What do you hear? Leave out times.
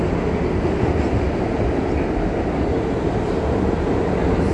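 New York City subway car running on the track, heard from inside the car: a steady rumble of wheels and running gear, with a sharper clack now and then over the rails.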